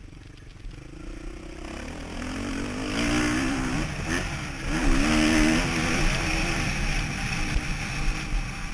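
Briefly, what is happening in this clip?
Motocross dirt bike engine revving up and falling back again and again as the rider works the throttle and gears around the track, heard from the bike itself.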